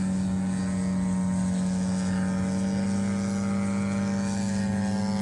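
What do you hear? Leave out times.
Engine and propeller of a 168-inch Aero Works Carbon Cub RC airplane running steadily in flight.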